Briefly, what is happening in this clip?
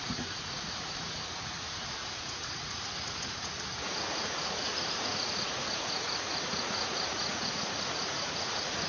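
Evening insect chorus: insects chirping in a steady, fast-pulsing high trill over a background hiss.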